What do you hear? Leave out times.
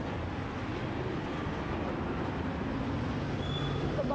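Steady street traffic noise from a city road.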